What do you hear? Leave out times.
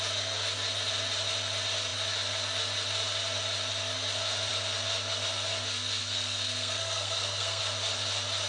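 NutriPro personal blender running continuously, a steady low motor hum under a high whine, as it grinds tomatoes, green chillies and coriander into a thin green chutney.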